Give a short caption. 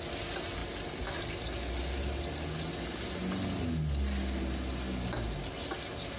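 Food sizzling in a hot wok while stir-frying, with a metal spatula scraping and clanking against the pan many times.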